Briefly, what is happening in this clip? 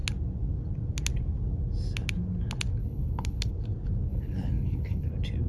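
Keypad buttons on a Baofeng UV-5R handheld radio being pressed.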